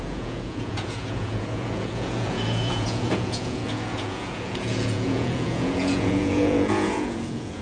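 A motor vehicle's engine running over a steady low hum, revving up over a couple of seconds and then dropping back, with a few light metal clinks of a spoon against steel trays.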